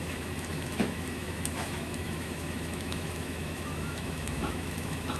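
Freshly roasted peanuts ticking and crackling as they cool on newspaper: small, irregular pops, one a little sharper about a second in, over a low steady hum.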